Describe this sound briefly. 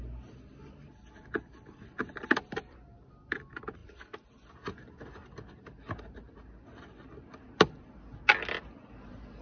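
Hand screwdriver working the screws out of plastic dashboard trim: irregular clicks, scrapes and small rattles.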